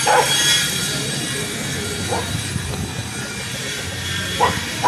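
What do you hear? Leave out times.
Dogs barking in short single barks.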